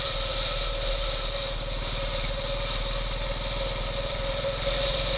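Motorcycle engine running steadily while the bike cruises along the road, its rapid firing pulses even throughout.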